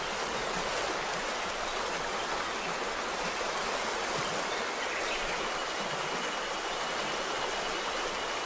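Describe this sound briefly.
Shallow river running over a gravel and pebble bed: a steady, even rush of flowing water.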